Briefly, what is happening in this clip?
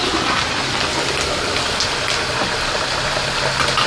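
Chicken pieces deep-frying in a wok of hot oil, a steady sizzle over a low hum.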